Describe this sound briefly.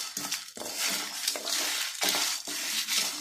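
Wooden spatula stirring whole coriander seeds, fennel, peppercorns and dried red chillies in a dry nonstick pan: the seeds rattle and scrape across the pan in repeated strokes as the spices are dry-roasted without oil.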